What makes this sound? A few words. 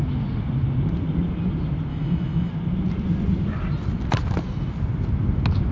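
football kick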